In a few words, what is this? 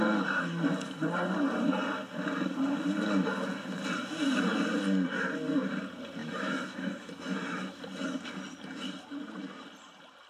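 grizzly bear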